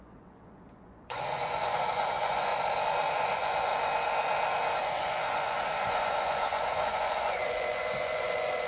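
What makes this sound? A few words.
electric pump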